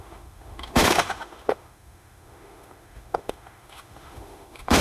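Two shotgun shots fired at thrown clay targets, one about a second in and one near the end.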